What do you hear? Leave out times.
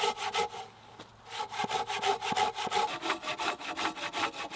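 Hand saw cutting across a log with fast, even back-and-forth strokes, the blade giving a ringing tone under the rasp of the teeth.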